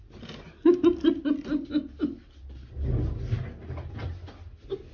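A woman laughing: a quick run of about seven short "ha" bursts starting about a second in, then a breathier, muffled stretch.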